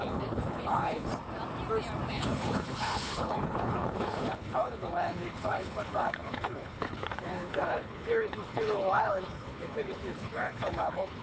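Wind buffeting the microphone over the steady noise of a boat running on choppy water; it cuts off suddenly about four and a half seconds in. Indistinct voices follow.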